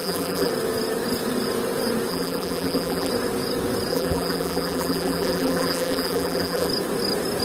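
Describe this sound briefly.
Honeybee swarm clustered on a tree branch, buzzing: a steady, dense hum of many bees, with a fast, even, high-pitched pulsing behind it.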